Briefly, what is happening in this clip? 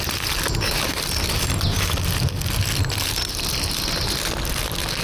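Aluminium foil crinkling and crumpling as a foil-packet meal is folded shut by hand, with many small crackles throughout.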